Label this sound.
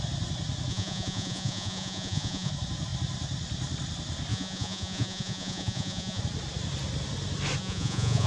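motor traffic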